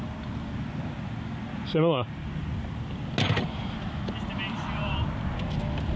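Steady low outdoor rumble, with a short voiced exclamation about two seconds in and a single sharp knock about a second and a half later.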